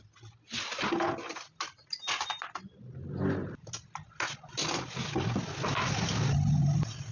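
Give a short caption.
Wooden boards and a metal combination square handled on a hard worktop: scattered clicks and knocks.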